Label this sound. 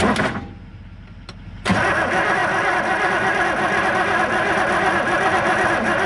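starter motor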